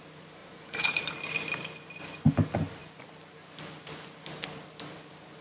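A drinking glass being handled after a sip, with a clink and brief ring of glass about a second in. A short low sound, the loudest moment, comes about two seconds in, followed by a few light knocks and clicks as the glass is set down.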